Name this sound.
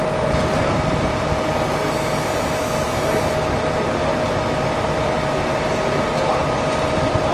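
vehicle engine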